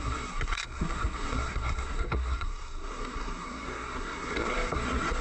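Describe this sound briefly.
KTM 200 EXC two-stroke dirt bike engine revving up and down under load on a rough rocky trail, its pitch rising and falling with the throttle, with heavy wind rumble on the helmet camera's microphone.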